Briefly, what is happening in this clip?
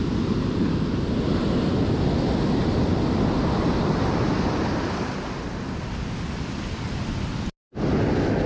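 Ocean surf breaking and washing up a sandy beach in swelling waves, with wind buffeting the microphone.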